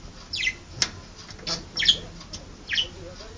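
Budgerigar giving three short, high 'pii' chirps that fall in pitch, about a second apart, with a couple of light clicks in between.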